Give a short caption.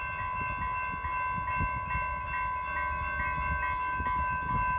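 Commuter train pulling into the station with its bell ringing steadily.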